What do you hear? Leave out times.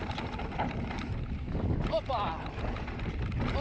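Mountain bike descending a rough dirt trail, heard from a camera mounted on the rider: constant wind buffeting on the microphone with steady rattling and clatter from the bike and tyres over the ground. A few short voice calls break through now and then.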